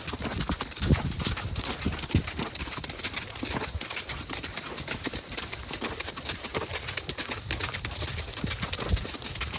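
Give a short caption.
Horse hooves clip-clopping at a walk on a dirt road, an uneven, steady run of steps.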